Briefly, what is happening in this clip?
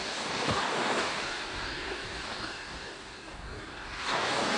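Small waves breaking and washing up a sandy beach.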